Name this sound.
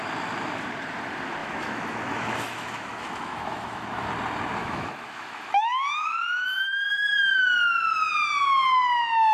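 fire engine siren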